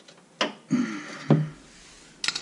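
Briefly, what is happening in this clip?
A wrench clinking and knocking on the 14 mm oil drain plug of a Nissan KA24DE engine's oil pan as it is loosened for an oil change. Irregular metal clicks, scattered singly and in short clusters.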